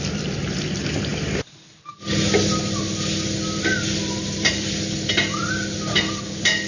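Tap water running into a steel sink and pots, a steady hiss, with a few sharp clinks of steel utensils in the second half. The sound drops out briefly about a second in.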